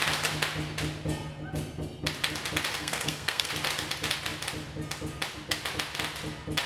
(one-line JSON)
{"title": "大仁街, Tamsui District - Traditional festival parade", "date": "2015-04-12 13:50:00", "description": "Traditional festival parade\nZoom H2n MS+XY", "latitude": "25.18", "longitude": "121.44", "altitude": "45", "timezone": "Asia/Taipei"}